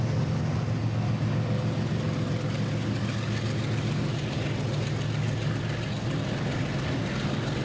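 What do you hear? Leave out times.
Diesel locomotives of a freight train running as they pass close by.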